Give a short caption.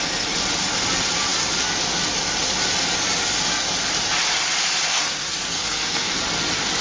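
Heavy rain falling on a car's roof and windscreen, heard from inside the moving car over steady engine and tyre noise.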